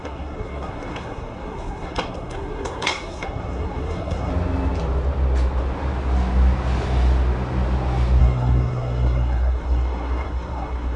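Metal tools clinking against an automatic transmission on a workshop stand, one sharp clink about two and a half seconds in. A low steady mechanical hum swells from about halfway through while the transmission is handled and turned.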